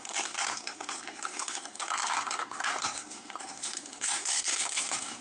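Plastic slices of a Toy Mini Brands surprise capsule being pried apart by hand, with its paper wrapping crinkling: a run of rustles and small plastic clicks, loudest about four to five seconds in.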